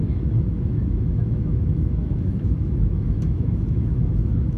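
Steady low cabin rumble of a Boeing 737-900 in flight on descent, heard from a seat beside the wing: CFM56-7B turbofan and airflow noise, with a faint steady hum sitting above the rumble.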